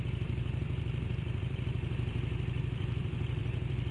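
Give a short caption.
Harley-Davidson Electra Glide's 1340 cc Evolution V-twin running at a steady cruise, its exhaust note through an aftermarket fish-tail silencer, heard from on board the moving sidecar rig.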